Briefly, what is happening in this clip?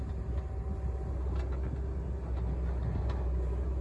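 JCB 3DX backhoe loader's diesel engine running under load while the backhoe arm digs soil and swings. It makes a steady low drone with a whining tone above it.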